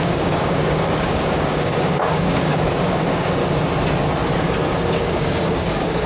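Steady engine hum and road noise inside a moving vehicle, with a single brief knock about two seconds in.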